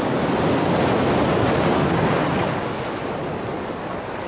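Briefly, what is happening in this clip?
Ocean surf.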